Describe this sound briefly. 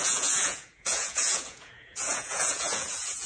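Preval aerosol paint sprayer hissing as it sprays paint.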